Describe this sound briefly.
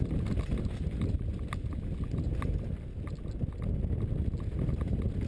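Mountain bike descending a rough rocky trail: a steady rumble of wind and ground noise with constant rattling and knocking from the bike over rocks and roots.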